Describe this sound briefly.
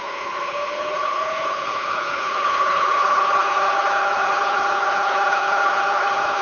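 Bridgeport Series I variable-speed milling head running.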